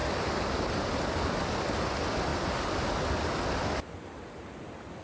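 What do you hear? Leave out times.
Rushing water of a mountain river.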